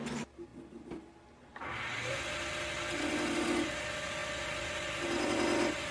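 Wood lathe running with a poplar blank spinning, and a pencil pressed twice against the turning wood to mark lines, each time a brief rubbing about two seconds apart. The sound drops away briefly about half a second in.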